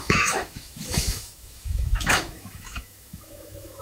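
A few soft, faint rustles and knocks from handling: a flipchart sheet settling and a drink bottle being picked up.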